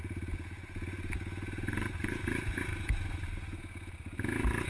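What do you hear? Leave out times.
Yamaha TT-R125 dirt bike's single-cylinder four-stroke engine running while riding on a dirt track.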